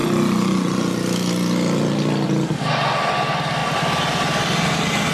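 CFM56 jet engines of a Boeing 737-900ER spooling up for takeoff, heard as a loud steady jet roar with a low hum. About three seconds in, the sound brightens into a louder hiss with a higher whine as thrust comes up.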